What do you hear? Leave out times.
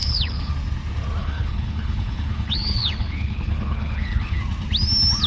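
A shepherd's whistle commands to a working sheepdog.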